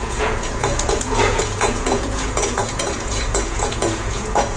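Metal spoon stirring and scraping a ghee tempering of peppercorns, cumin, cashews and curry leaves in a metal kadai, with irregular clicks and taps against the pan.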